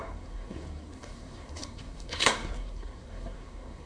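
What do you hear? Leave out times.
Scattered light clicks and taps, about five, from hand work at a dirt bike's front brake caliper as the bleed valve is tightened with a wrench and the bleed hose is pulled off, over a low steady hum.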